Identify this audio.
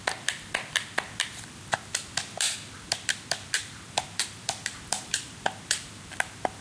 click buttons
button, click, hi-tech, press, short